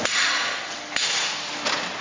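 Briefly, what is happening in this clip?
Crate stacking and destacking line running.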